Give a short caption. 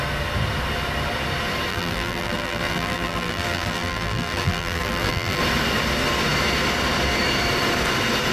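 Diesel-hauled freight train approaching, its rumble growing steadily louder. Steady high-pitched tones ride on top, typical of wheel squeal on tight curves. There are two brief knocks early on.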